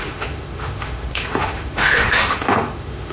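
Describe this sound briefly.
Eating sounds.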